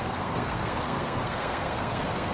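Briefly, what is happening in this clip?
Onboard sound of a radio-controlled model P-51 Mustang in flight: the steady hum of its motor and propeller under a thick rush of wind noise on the camera.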